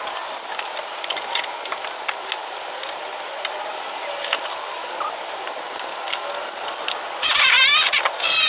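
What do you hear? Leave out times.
Hand work on a plastic fan shroud being fitted around a truck's radiator.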